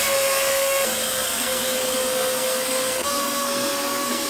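Electric power saw running steadily through plywood, its motor whine shifting slightly in pitch as the cut loads it, then cutting off suddenly near the end.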